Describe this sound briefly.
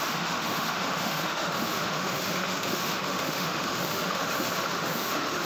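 Heidelberg GTO sheet-fed offset press running at speed.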